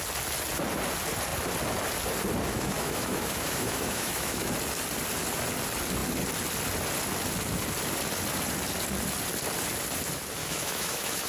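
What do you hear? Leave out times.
Heavy rain pouring down in a steady hiss, with deep rumbles swelling up several times.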